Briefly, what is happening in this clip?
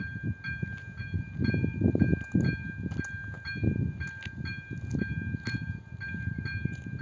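Level-crossing warning bell of an AŽD 97 crossing ringing in an even, repeating rhythm, with gusty wind rumbling on the microphone.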